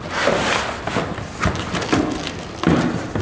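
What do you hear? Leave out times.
Fabric rustling with about half a dozen sharp clicks and knocks, from hands working locking pliers and a Velcro strap against a fabric-covered tail frame.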